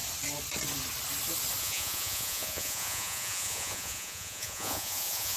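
Raw beef chunks sizzling in hot spiced oil in a metal karahi while being stirred with a metal spatula, a steady hiss with a few sharp clinks of the spatula against the pan.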